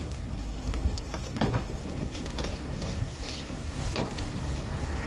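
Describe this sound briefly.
Fried rice sizzling in a wok over a gas flame while a metal spatula scrapes and clanks against the pan in many sharp strikes.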